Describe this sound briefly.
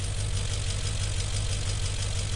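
BMW M62 V8 idling on its first start after new timing chain guides and a valley pan gasket, running with a misfire on cylinder 3 but no valve-bending noises.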